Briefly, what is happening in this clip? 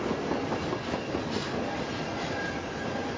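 SBB Re 4/4 electric locomotive and a freight train of Swiss Post container wagons rolling past on the Gotthard line.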